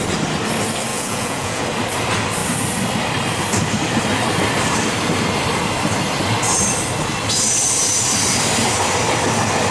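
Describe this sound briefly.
Electric locomotive hauling a container freight train, approaching with a steady tone and a slowly rising rumble.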